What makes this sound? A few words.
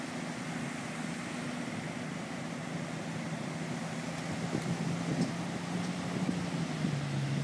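amphibious vehicle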